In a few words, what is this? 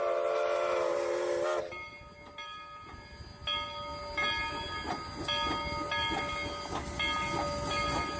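steam locomotive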